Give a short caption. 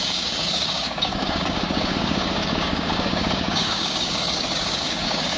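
Large circular table saw running and ripping teak boards: a steady, loud mechanical drone of the spinning blade and its motor, with the sound of the cut shifting abruptly several times as boards are fed through.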